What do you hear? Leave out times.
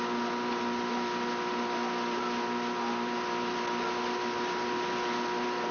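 Motorboat engine running at a constant speed: a steady drone over an even hiss that does not change.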